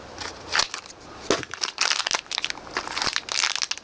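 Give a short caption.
Thin clear plastic bag crinkling and crackling as fingers work it open around a stack of plastic Vortex discs.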